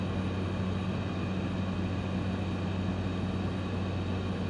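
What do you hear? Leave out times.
A small high-wing propeller plane in cruise flight, heard from inside the cabin. The engine and propeller drone as a steady, unchanging low hum over a constant rush of air.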